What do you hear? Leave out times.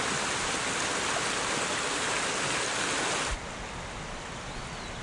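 Shallow rocky stream rushing over stones.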